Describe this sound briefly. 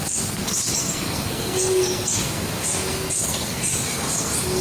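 Chorus of many birds calling from the trees, with dense short high chirps and twitters.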